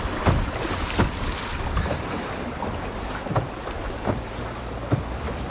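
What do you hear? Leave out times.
A canoe moving through fast, choppy river water.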